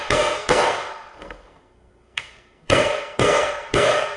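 Hammer blows on the axle end of a Profile Elite BMX front hub, driving the second bearing into the hub shell. Three quick strikes, a pause with one light tap, then three more strikes about half a second apart, each leaving a short metallic ring.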